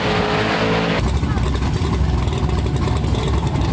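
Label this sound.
car engine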